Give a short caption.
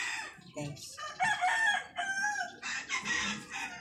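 Chickens calling: a rooster crowing and hens clucking in several separate, wavering calls.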